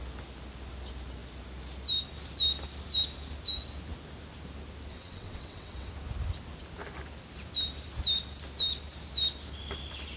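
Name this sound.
bird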